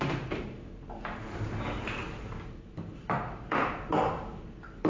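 Plastic kitchenware handled and set down on a countertop: a red plastic colander put down, then a cup and lid knocked about, giving a series of sharp clacks, the loudest a few close together about three to four seconds in.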